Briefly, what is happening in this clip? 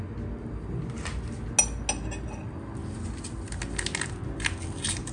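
Metal spoon stirring a milk and yogurt mixture in a bowl, making light clinks and scrapes against the bowl.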